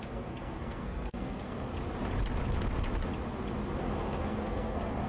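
Steady vehicle engine and road rumble heard from a car following police motorcycles. It grows louder about one and a half seconds in as the traffic passes through a road tunnel, with a faint regular ticking.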